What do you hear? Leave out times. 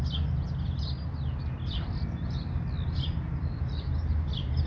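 Distant single-engine light aircraft, a SOCATA TB 10 Tobago, running steadily during its pre-takeoff power check, heard as a low even drone. Birds chirp over it throughout.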